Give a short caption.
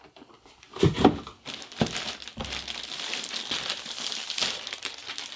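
Clear plastic bag crinkling and rustling as it is pulled off a hard-shell carrying case, in irregular handfuls.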